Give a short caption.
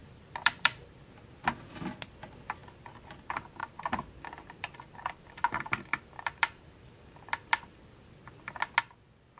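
Small push-button switch on a 1:24 scale police car model clicking as it is pressed and released to change the flashing light patterns.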